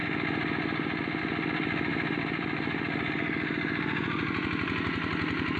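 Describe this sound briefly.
Quick hand tractor's single-cylinder diesel engine running under load while ploughing deep paddy mud. Its steady beat sags in pitch and recovers several times as the engine labours in the mud.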